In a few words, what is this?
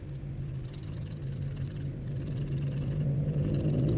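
motor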